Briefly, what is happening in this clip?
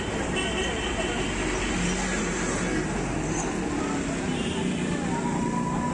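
Street traffic with motorbikes and cars passing and several vehicle horn honks.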